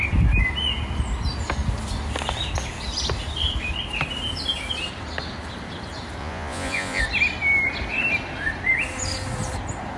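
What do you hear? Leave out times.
Small birds chirping and twittering in several busy bursts.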